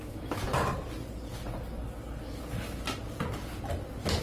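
Plastic food containers and lids handled on a kitchen countertop: a light knock about a second in and a sharper, louder knock near the end, over a steady low hum.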